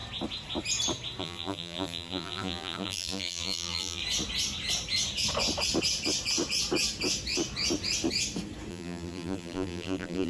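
Male red-footed tortoise clucking in a steady rhythm while mating, about three short clucks a second. A faster, high chirping runs alongside and stops near the end.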